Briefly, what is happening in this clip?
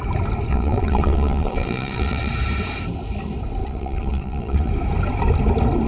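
Underwater sound of a scuba diver breathing through a regulator.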